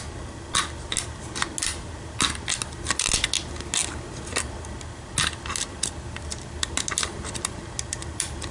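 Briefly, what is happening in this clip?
Hook pick and tension wrench working the pins inside a Schlage deadbolt cylinder.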